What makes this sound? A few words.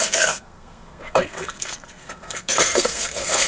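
scrubbing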